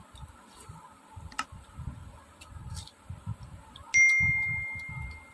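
A stainless steel plate knocked once about three and a half seconds in, ringing with a clear high tone that fades over about a second and a half. A sharp click about one and a half seconds in, and soft smacking and ticking of eating rice by hand throughout.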